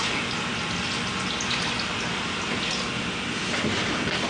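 Large pot of water heating on a stove burner turned up high: a steady hiss, with a few light clicks and knocks near the end.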